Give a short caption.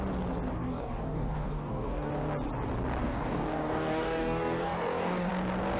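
In-car sound of a Mini John Cooper Works Coupe race car's turbocharged four-cylinder engine at racing pace, loud and steady.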